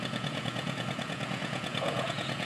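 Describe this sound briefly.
Antique John Deere tractor engine running steadily under heavy load while it pulls a weight-transfer sled down the track.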